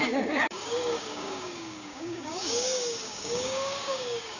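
A small electric motor blowing air with a steady hiss, its whine slowly wavering up and down in pitch, beginning after an abrupt cut about half a second in; a brief louder rush of hiss comes around the middle.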